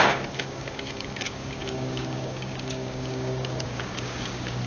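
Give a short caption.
Scattered light clicks and taps of a screwdriver and the plug's metal and plastic parts as a three-phase plug is taken apart and its wire leads removed, over a low steady hum.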